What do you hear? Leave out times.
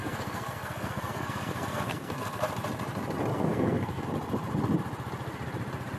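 Engine of a vehicle carrying the recorder, running steadily as it travels, with a rapid low pulsing.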